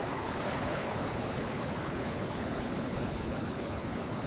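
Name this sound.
ocean surf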